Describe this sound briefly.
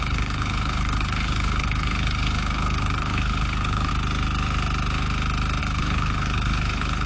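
Mini tiller's small single-cylinder engine running under load as its rotary tines dig into the soil.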